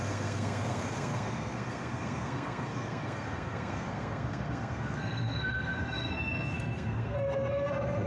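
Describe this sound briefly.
Steady city street traffic noise from passing cars, with a few brief knocks.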